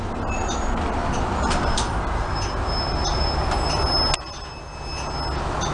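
Cabin noise of a Nova LFS articulated city bus with a ZF Ecomat automatic transmission under way: a steady low engine and driveline drone with road noise and faint high-pitched squeals. A sharp click comes about four and a half seconds in, and the noise drops for a moment before building back up.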